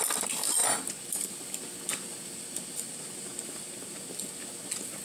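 A brief clatter of dishes and utensils being handled during about the first second, followed by a few light clicks and taps.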